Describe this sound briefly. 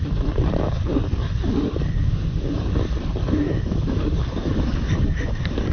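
Wind rumbling on the microphone, with the snowboard scraping and hissing over snow as it slides downhill, steady throughout.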